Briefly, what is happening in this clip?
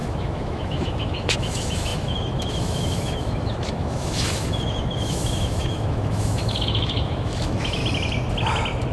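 Small birds chirping in short, rapid trills at intervals over a steady low outdoor rumble.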